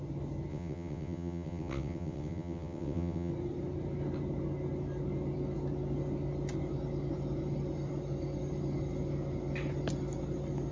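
Steady low hum inside a parked car's cabin, with a few faint clicks.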